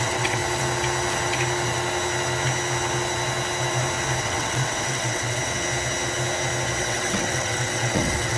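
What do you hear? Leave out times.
KitchenAid Artisan stand mixer starting up and running steadily with its paddle attachment, a steady motor whine and hum as it beats butter, sugar, flour and cinnamon into cookie dough.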